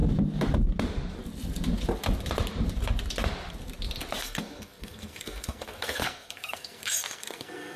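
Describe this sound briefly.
Shredding machine's cutters running and popping balloons with sharp bangs over a low motor rumble. This gives way to a dense crackle of many small clicks, with a faint steady hum in the later part.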